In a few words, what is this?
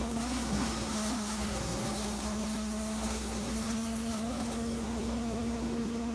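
wood chipper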